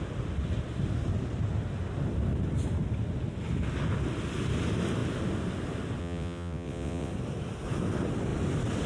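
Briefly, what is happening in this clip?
Sea waves breaking and washing up a pebbly shore.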